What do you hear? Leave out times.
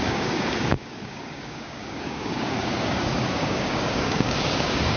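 Muddy floodwater rushing over the ground in a flash-flooded seasonal creek, a continuous rushing of water, with rain falling.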